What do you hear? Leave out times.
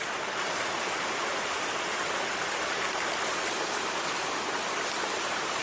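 Steady rushing of flowing river water, with a few faint ticks scattered through it.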